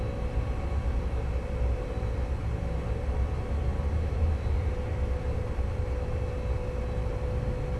ambient sounds in the former Quelle distribution center
Nuremberg, Germany, 14 April 2011